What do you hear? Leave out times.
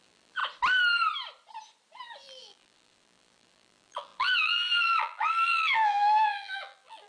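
Alaskan malamute puppy howling and 'talking' in high, wavering calls.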